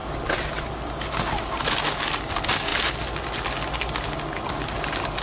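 Plastic bubble-wrap mailer crinkling and crackling in irregular bursts as it is handled and opened.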